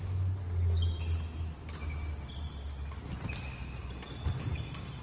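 Badminton rally: rackets striking a shuttlecock several times, with sneakers squeaking on a wooden court floor, over a steady low hum.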